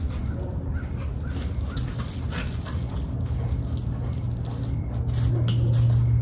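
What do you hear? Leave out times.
A dog making faint sounds.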